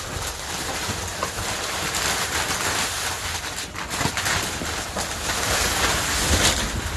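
Wood shavings rustling and pouring out of a white plastic bag onto coop bedding, the bag crinkling as it is lifted and tipped; the rustle swells twice.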